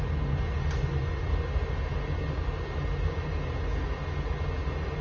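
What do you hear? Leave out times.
Steady low hum and hiss inside a JR 285 series sleeper train car standing at a station.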